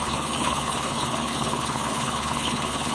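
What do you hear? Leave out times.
Kubota B7000 compact tractor's three-cylinder diesel engine running steadily while it powers the hydraulics of a homemade front loader.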